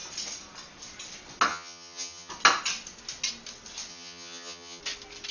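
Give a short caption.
Metal pots and pans in a kitchen cabinet clanking and rattling as a pet skunk climbs about among them.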